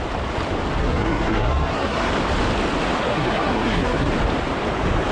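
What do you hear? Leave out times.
River water rushing through a small rapid, with wind buffeting the microphone as a low rumble.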